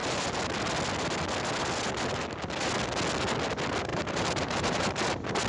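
Wind rushing over a phone microphone held out of a moving Indian Railways train, over the running noise of the train, loud and steady.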